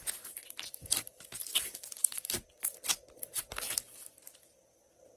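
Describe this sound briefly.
Hands squishing, stretching and folding glossy glitter slime, making a dense run of sticky crackles, clicks and little pops, with two short lulls.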